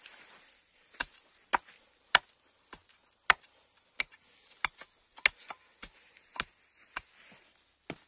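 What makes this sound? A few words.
ground impacts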